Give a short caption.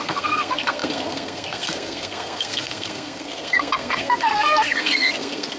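Several young chickens cheeping and clucking, with many short calls scattered and overlapping, some in quick runs.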